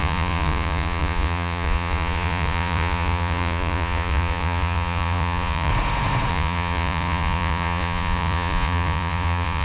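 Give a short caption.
Gyroplane's engine and pusher propeller running steadily in flight, heard from the open cockpit.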